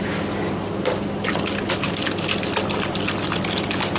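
A run of quick, irregular light clicks and taps from a hand handling a small glass bottle of vanilla extract with a plastic cap. The clicks begin about a second in.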